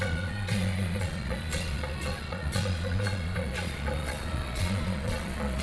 Zhongzheng Rd., Luzhou District - Traditional temple Festival
Traditional temple Festival, Traffic Noise, Binaural recordings, Sony PCM D50 + Soundman OKM II